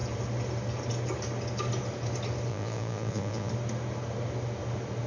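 Water poured from a plastic bottle into a stainless-steel kettle, splashing steadily as the kettle fills, over a steady low hum.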